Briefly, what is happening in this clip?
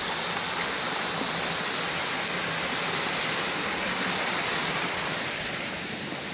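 Small woodland stream cascading over rocks.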